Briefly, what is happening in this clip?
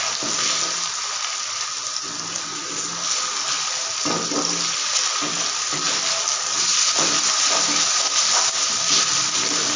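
Onions and garlic-ginger paste frying in hot oil in a pot.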